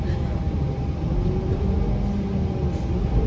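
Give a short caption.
A 2007 New Flyer C40LF transit bus's Cummins C Gas natural-gas engine and drivetrain running under way, heard from inside the cabin. There is a deep rumble and a whine that rises and falls in pitch.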